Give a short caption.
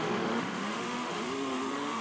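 Classic motocross bikes racing on a dirt track, several engines overlapping, their pitch rising and falling again and again as the riders rev out, shift and back off through the corners.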